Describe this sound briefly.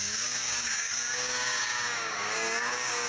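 Snowmobile engine revving hard as the sled climbs a powder slope, its pitch rising and dipping with the throttle over a loud hiss.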